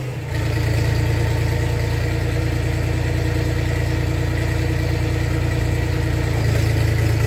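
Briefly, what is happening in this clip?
Compact tractor engine running steadily.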